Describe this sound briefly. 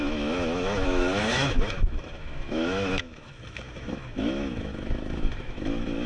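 Dirt bike engine revving up and down over and over as it is ridden along a rough woods trail, with a few sharp knocks and scrapes from the bike over the ground and brush.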